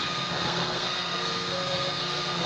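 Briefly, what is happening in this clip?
Homemade DIY 3D printer printing.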